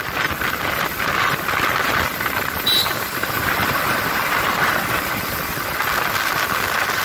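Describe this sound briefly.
Wind rushing over the microphone of a phone on a moving motorbike or scooter, a steady dense rush with the vehicle's running noise underneath.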